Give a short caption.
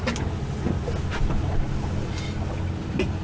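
A boat's motor running at low speed gives a steady low hum.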